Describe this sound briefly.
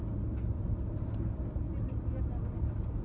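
Cabin noise inside an Airbus A330-200 taxiing, with the steady low rumble and hum of its Pratt & Whitney PW4000 engines at taxi power. Scattered faint clicks run through it.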